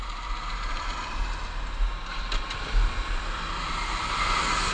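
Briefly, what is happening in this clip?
A large goods truck approaching and passing close by.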